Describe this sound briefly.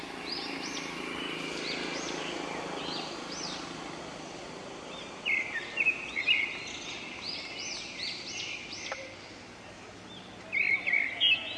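Forest birds calling.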